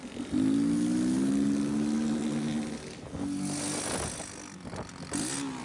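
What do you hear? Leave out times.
Honda XRE 300 single-cylinder engine, its exhaust altered with a washer fitted in the tailpipe, pulling hard under way: the note rises in pitch in several pulls and drops out briefly between them, as the throttle is closed for each gear change.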